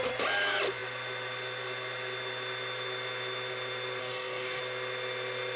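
Robo 3D R1+ 3D printer auto-homing: its stepper motors whine as they drive the print head and axes, with a short louder burst of motor noise just under half a second in, then a steady whine.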